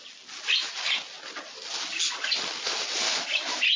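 A few short scrapes and rustles of a nest box being cleaned out: sawdust and dried droppings scraped off a wooden nest box, the loudest stroke near the end.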